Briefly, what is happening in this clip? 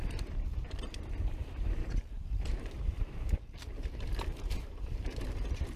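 Mountain bike descending a rough dirt trail at speed: a steady low rumble of wind buffeting the camera microphone, broken by frequent rattles and knocks from the bike and its tyres hitting the ground.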